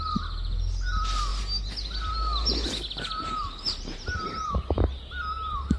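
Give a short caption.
Morning birdsong.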